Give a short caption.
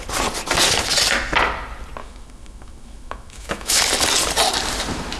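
Paper envelope being torn open and handled.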